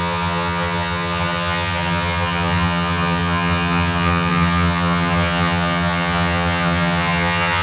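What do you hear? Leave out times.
Freshly rebuilt Briggs & Stratton Vanguard V-twin mud-motor engine, with a performance cam and gutted exhaust, on its final test run. It is held at raised revs.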